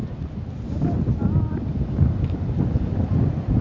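Wind buffeting the microphone, heard as a steady gusting low rumble, over the wash of ocean surf.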